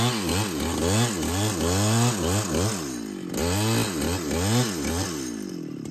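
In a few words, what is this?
chainsaw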